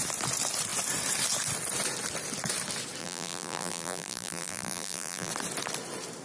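A hand brushing and scraping through dry conifer needles and forest-floor litter: close rustling and crackling with scattered sharp snaps, easing off near the end.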